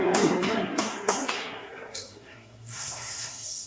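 Chalk on a chalkboard: a quick series of short tapping, scratching strokes in the first second and a half, then a longer, higher-pitched scrape from about three seconds in.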